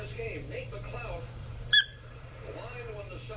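A squeaky rubber toy ball squeezed once, giving a single short, high squeak about halfway through.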